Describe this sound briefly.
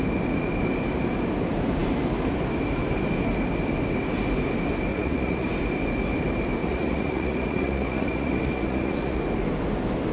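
Moscow Metro 'Moskva-2019' (81-765) train running along the line: a steady rumble of wheels on rail.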